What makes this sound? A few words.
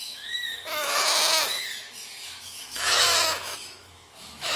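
parrot chick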